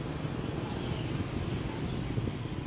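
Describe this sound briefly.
Dense motorbike traffic heard from among the riders: many small engines running and tyre noise, with uneven wind buffeting on the microphone.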